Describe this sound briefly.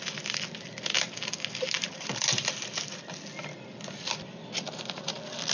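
Plastic parcel wrapping being cut with scissors and torn open by hand: irregular crinkling, crackling and tearing of the plastic.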